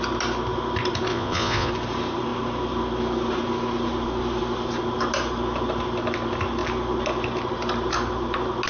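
Light clicks and clacks of a glass slow-cooker lid being seated and its hinged handle and wire latch clips snapped into place. There are a few sharp knocks near the start and one about one and a half seconds in, then scattered ticks, and the loudest clack comes near the end.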